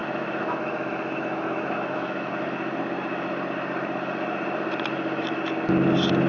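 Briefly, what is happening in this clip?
Passenger riverboat's engine running with a steady drone as it sails past.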